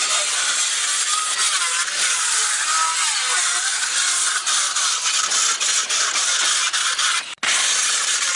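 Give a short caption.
Handheld circular saw cutting through red oak pallet boards, a loud steady blade whine whose pitch wavers as it bites into the wood.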